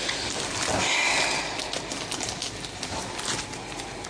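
Hands handling a sealed foil trading-card booster pack: a brief crinkly rustle about a second in, then faint scattered clicks and taps.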